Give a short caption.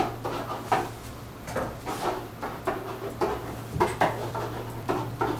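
Pen tapping and scratching against an interactive whiteboard during handwriting: a run of irregular short taps and scrapes as each letter is written.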